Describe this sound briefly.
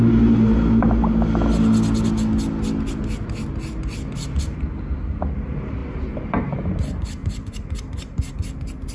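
Oil being rubbed by hand into a sanded block of Taiwan yellow cypress, quick back-and-forth scratchy strokes in runs with short pauses. A few sharp knocks.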